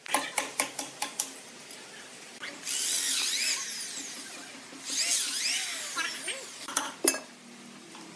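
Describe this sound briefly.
A hammer striking steel staples into the cracked end grain of a large log, two quick runs of sharp, ringing metallic strikes.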